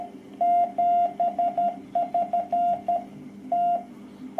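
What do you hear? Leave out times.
Morse code sent on a hand-operated straight key, heard as the transceiver's CW sidetone: a single steady mid-pitched tone keyed in dots and dashes.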